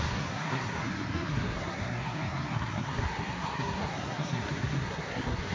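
Dense road traffic, mostly motorbikes, running with a steady low rumble, and a faint whine that rises and then falls near the middle.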